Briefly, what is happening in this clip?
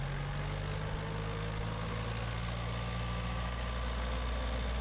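Farm tractor engine running steadily while the tractor powers a Weed Badger rotary weeder through the soil, with a few faint clicks.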